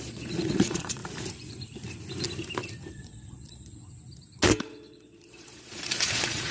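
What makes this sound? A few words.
air rifle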